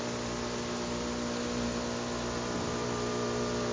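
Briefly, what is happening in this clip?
Steady electrical mains hum with a stack of even overtones, holding one pitch and level.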